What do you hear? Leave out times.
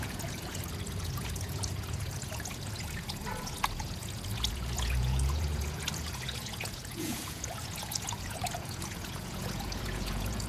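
Steady trickling and splashing of pond water churned by a dense mass of small frogs.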